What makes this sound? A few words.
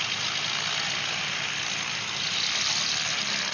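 propeller plane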